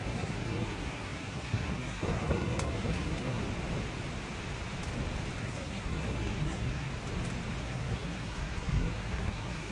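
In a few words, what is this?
rain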